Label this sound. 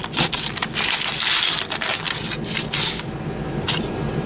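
plastic bag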